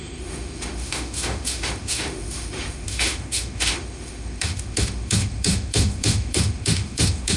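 Cat digging in bentonite clay litter in a plastic litter box, its paws raking and scratching with short, sharp strokes. The strokes are scattered at first, then come quick and regular, about three a second, from about four seconds in until near the end.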